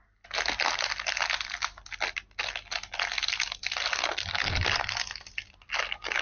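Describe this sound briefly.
Plastic candy wrappers crinkling and tearing as they are opened by hand, in loud bursts of rustling broken by short pauses, with scissors snipping through a wrapper.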